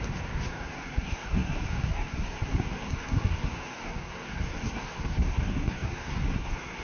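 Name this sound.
wind noise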